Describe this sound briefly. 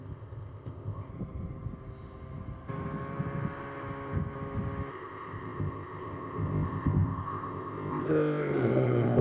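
Snowmobile engine running at a steady pitch, growing louder as it approaches.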